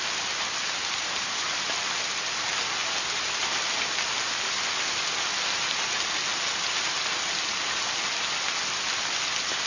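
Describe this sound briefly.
Heavy rain falling steadily.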